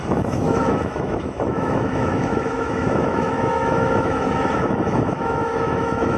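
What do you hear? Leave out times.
Passenger train running, heard from an open coach window: steady rumble and wheel clatter.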